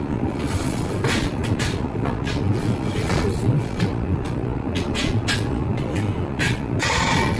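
Clicks, knocks and rattles of a Crossmac Haagen 90 folding bicycle's alloy frame and parts being handled and folded by hand, over a steady low hum. The loudest is a scraping clatter about six and a half seconds in.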